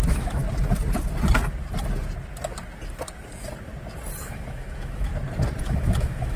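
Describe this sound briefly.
Cabin sound of an old Mahindra Bolero on a rough dirt track: a low engine and tyre rumble with knocks and rattles as the body jolts over ruts.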